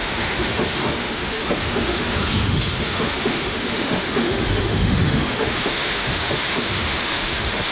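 Linke Hofmann Busch (LHB) passenger coaches rolling past on broad-gauge track, their wheels clacking over rail joints, mixed with heavy monsoon rain.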